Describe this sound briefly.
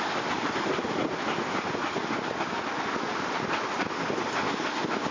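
A cane train's long rake of empty sugar-cane bins, drawn by a diesel locomotive, rolling past on narrow-gauge track.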